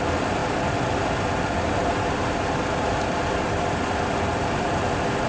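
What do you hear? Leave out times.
Steady rushing airflow noise with a faint hum in a Boeing 737 Classic flight simulator cockpit, gliding with both engines shut down and the speed brake out.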